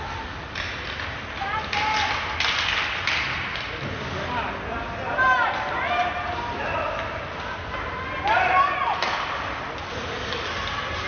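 Ice hockey rink during play: sharp knocks of sticks and puck against the boards and ice, with distant shouting voices from players and spectators rising and falling, over the hall's steady background noise.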